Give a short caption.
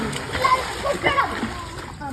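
Water splashing as children swim and kick in a pool, with children's voices calling out several times over it.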